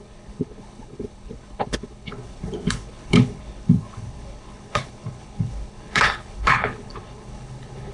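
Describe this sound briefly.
Mobile phones and their plastic parts handled on a workbench: irregular sharp clicks and light knocks, a few louder ones, over a faint steady hum.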